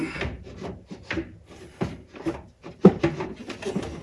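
Pinball machine's backbox speaker panel being pushed back into place by hand: a run of rubbing scrapes and a few light knocks against the cabinet, the sharpest knock about two and a half seconds in.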